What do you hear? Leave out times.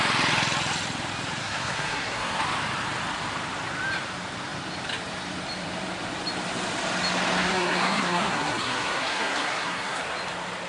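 Road traffic.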